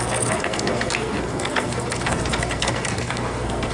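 Computer keyboard typing: irregular quick keystrokes over a faint steady hum.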